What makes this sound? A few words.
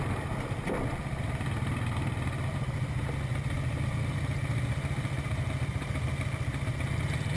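ATV engine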